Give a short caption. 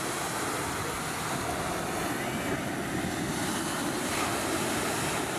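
Ocean surf breaking and washing up the beach: a steady rushing noise with no pauses.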